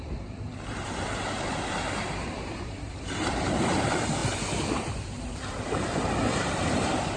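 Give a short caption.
Small waves washing onto a sandy beach.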